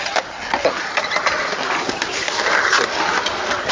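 Skateboard wheels rolling and carving over a concrete bowl, with scattered sharp clicks and clacks throughout.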